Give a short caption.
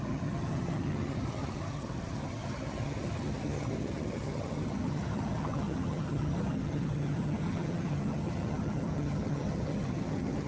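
Sea waves surging and washing over a concrete seawall, a continuous rushing of surf.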